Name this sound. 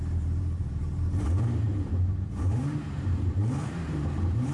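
car engine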